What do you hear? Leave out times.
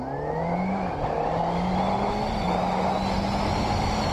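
Honda CBR600RR inline-four motorcycle engine idling.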